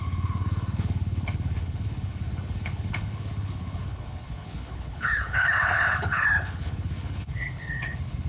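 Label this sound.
rooster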